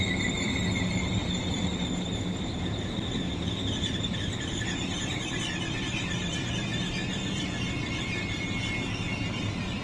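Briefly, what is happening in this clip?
Two ICE 4 high-speed trains at the platform, one arriving and one pulling out, with a steady low hum and high-pitched wheel squeal.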